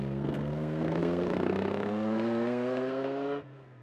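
Alfa Romeo Busso 3.2-litre V6 of a Lancia Stratos replica, fitted with individual throttle bodies, accelerating hard through a gear with a steadily rising engine note. The sound cuts off suddenly near the end.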